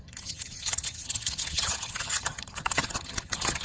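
A 1993 Bowman baseball card pack's wrapper torn open and crumpled by hand: dense crinkling and tearing that starts a moment in and carries on. The pack opens easily.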